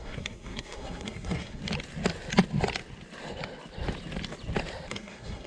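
Footsteps moving through forest undergrowth, with irregular thuds, twig snaps and brush rustling as the person walks along behind the tracking dog.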